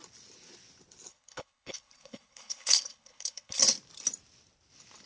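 Metal gymnastics medals clinking and jangling against one another as their tangled ribbons are pulled apart, with two louder bursts of clinks about three and four seconds in.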